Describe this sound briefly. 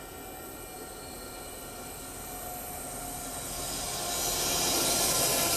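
A diesel-hauled container freight train approaching and passing.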